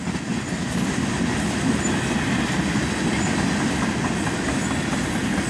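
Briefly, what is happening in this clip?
Loaded railroad tank cars rolling past: a steady, loud rumble and clatter of steel wheels on the rails.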